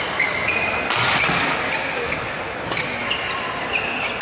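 Badminton doubles rally: rackets striking the shuttlecock with sharp cracks, the two loudest about a second in and near the end, among short high squeaks of players' shoes on the court mat.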